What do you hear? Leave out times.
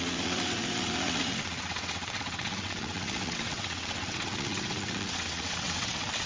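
Can-Am Outlander 650 XT ATV's Rotax V-twin engine driving out of shallow river water onto gravel.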